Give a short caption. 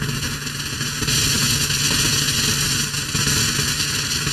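Background line noise.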